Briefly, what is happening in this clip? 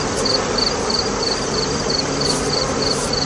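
Honey bees buzzing in a steady low hum around an open hive.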